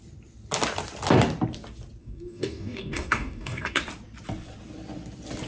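A large plastic juice bottle is set down on a tabletop with one solid thunk about a second in, followed by a run of light clicks and ticks as its screw cap is twisted back on.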